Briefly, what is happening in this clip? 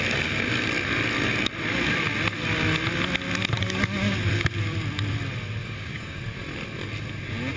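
A pack of motocross bikes racing, heard from close behind, with the nearest two-stroke engine's pitch rising and falling as the throttle is opened and closed.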